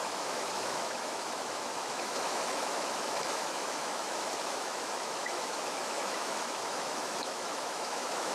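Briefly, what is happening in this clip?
A shallow stream running over stones: a steady rush of water.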